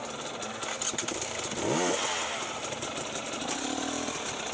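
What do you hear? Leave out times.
Enduro dirt-bike engines running at low revs as the bikes pick their way over boulders.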